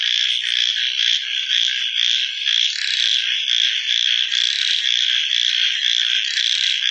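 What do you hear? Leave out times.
Dense night chorus of many frogs calling at once: a continuous, high-pitched wall of rapidly pulsing calls, with a few faint lower croaks now and then.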